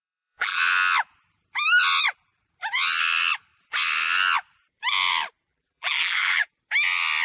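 Monkey screaming: seven short, harsh, high-pitched screams in a row, each about half a second long, with dead silence between them.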